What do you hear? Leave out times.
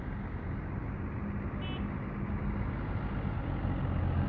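Diesel engine of a large tour coach running steadily as the bus moves past close by and pulls away.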